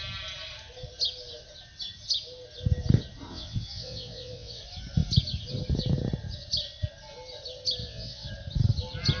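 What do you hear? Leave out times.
Cattle calling in a pen.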